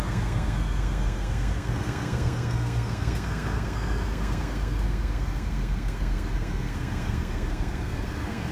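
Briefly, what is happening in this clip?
Wright StreetDeck double-decker bus running at speed, heard from inside the cabin: a steady engine drone with road noise and a thin high whine. The whine falls slowly in pitch as the bus slows, with a couple of brief knocks of body rattle.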